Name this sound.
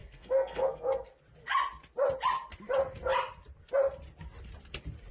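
dog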